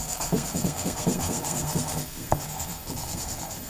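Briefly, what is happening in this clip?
Pencil scratching on paper in quick repeated shading strokes.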